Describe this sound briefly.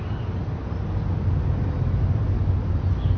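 Backyard ambience of small birds chirping in short high notes throughout, over a steady low rumble.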